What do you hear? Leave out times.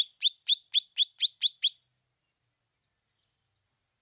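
Green leafbird (cucak ijo) lure call.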